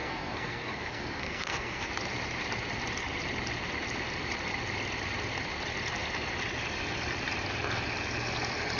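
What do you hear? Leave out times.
Water from a small koi-pond waterfall pouring in thin streams off a rock lip and splashing into the pond, a steady trickle.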